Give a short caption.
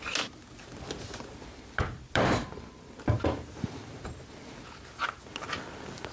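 Leatherworking hand tools and leather being handled on a plastic cutting board over a wooden workbench: irregular sharp taps and knocks as tools are picked up and put down, with quiet scraping and rubbing in between.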